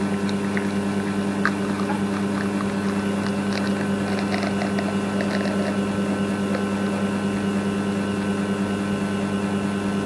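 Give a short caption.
Rocket Giotto Evoluzione V2 espresso machine's rotary pump humming steadily while it pushes water through the coffee puck during a double-shot extraction.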